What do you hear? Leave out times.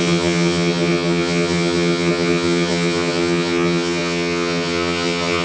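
Red International Harvester pulling tractor's diesel engine running hard under load as it drags the weight sled.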